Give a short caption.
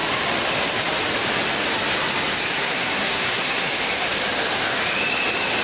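Steady rush of running water, with faint distant voices now and then.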